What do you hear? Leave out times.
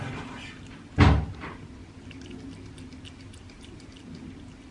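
Cat eating thawed raw rabbit meat: wet licking and chewing, with many small clicks.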